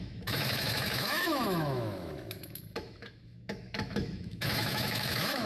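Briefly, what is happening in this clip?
Air impact wrench hammering the lug nuts loose on a semi truck's steer wheel.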